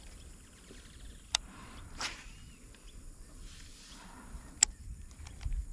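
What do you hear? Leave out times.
Baitcasting rod and reel handled from a kayak.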